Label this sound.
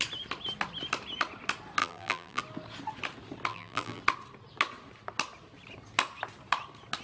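duckling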